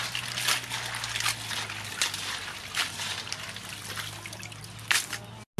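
Razor clams being rubbed and washed by hand in water in a metal basin: water sloshing and trickling, with the shells clicking against each other and the basin every so often. The sound stops abruptly near the end.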